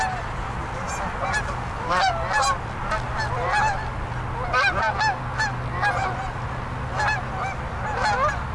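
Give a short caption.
Birds calling.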